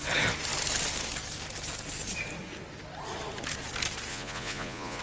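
Paper rustling and crinkling as a wrapped flower bouquet is handled, loudest in the first two seconds, then fading to a fainter rustle as a small card is drawn from its envelope.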